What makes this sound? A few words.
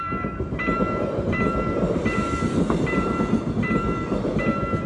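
train crossing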